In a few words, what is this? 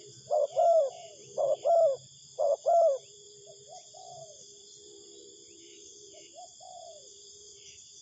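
dove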